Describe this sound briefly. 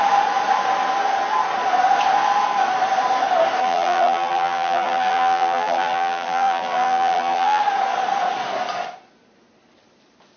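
Handheld gas torch burning with a steady hiss and a faint wavering whistle as its flame is passed over wet epoxy to pop air bubbles.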